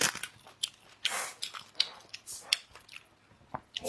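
Close-miked eating sounds: a paper seasoning sachet crinkles at the start, then scattered clicks and a short rustle as pieces of crispy fried beef snack are handled, and a bite into one near the end.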